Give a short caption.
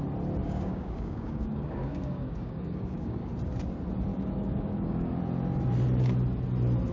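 Subaru WRX STI's turbocharged flat-four heard from inside the cabin while driving, the revs rising and falling through heel-and-toe downshifts.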